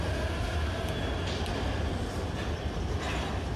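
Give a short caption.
Long freight train of autorack cars rolling past on the rails.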